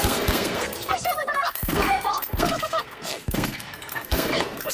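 Gunfight: repeated pistol and rifle shots, many close together, with wavering cries heard among them between about one and three seconds in.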